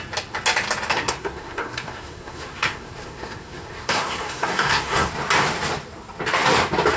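Small metal clicks and scrapes as nuts and bolts are fitted by hand into the thin sheet-steel walls of a jerry can, with a louder patch of scraping and handling near the end.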